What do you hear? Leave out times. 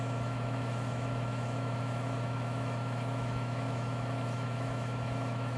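Small Harbor Freight wood lathe running steadily, a constant low hum with a thin high whine over it, while a micro-mesh pad is held against the spinning acrylic pen blank.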